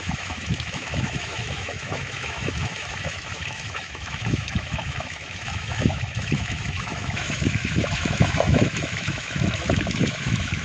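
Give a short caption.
Water streaming and gurgling through a cut in a mud embankment into a shallow pit.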